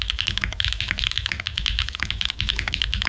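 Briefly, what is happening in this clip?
Fast, continuous typing on a Dropbear60 60% mechanical keyboard with lubed Black Cherry Pie linear switches (nylon bottoms, Kailh Black stems, Cherry tops) on an FR4 plate, GMK keycaps and a polycarbonate case.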